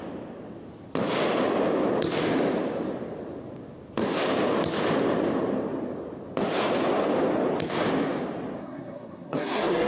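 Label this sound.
firework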